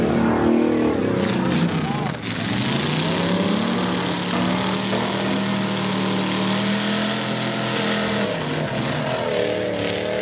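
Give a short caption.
Mud-bogging four-wheel-drive engines running hard at high revs while a vehicle churns through a mud pit. The engine note holds steady for a long stretch.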